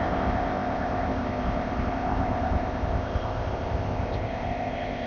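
Standing electric locomotive humming steadily: a low rumble with a steady whine over it, the whine fading about five seconds in.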